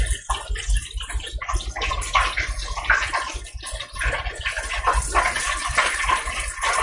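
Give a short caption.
Chicken deep-frying in hot oil in a lidded electric deep fryer, with a steady crackling sizzle.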